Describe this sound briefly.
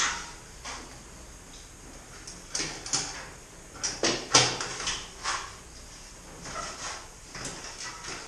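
A mountain bike being handled, giving a handful of sharp mechanical clicks and knocks.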